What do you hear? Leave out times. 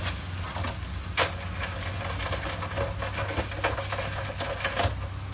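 Heavy diesel earthmoving machinery running with a steady low engine drone.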